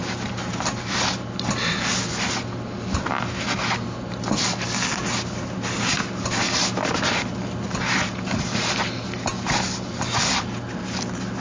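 White towel wiping and rubbing a leather gear-shift boot in irregular rustling strokes, with a few soft knocks as the boot is handled, taking off the lathered leather cleaner and loosened dirt. A steady low hum runs underneath.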